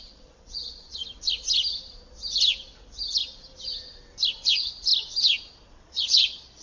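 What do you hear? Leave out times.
A small bird chirping over and over.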